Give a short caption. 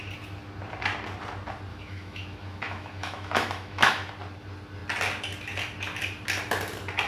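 Large plastic Lego-type bricks clicking and clattering as they are picked up and pressed onto a brick model, in irregular clusters of sharp snaps. A steady low hum runs underneath.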